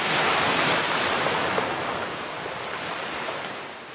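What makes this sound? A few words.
sea waves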